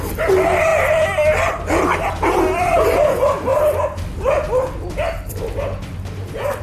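Several stray dogs barking and yelping at once, short overlapping barks coming thick and fast, as the pack faces a wild bear. The barking thins out in the second half.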